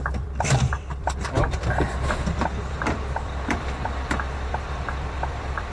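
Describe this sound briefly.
Scania lorry's diesel engine idling, heard from the cab.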